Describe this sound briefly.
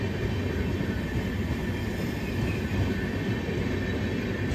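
Coaches of an express passenger train passing close by at speed.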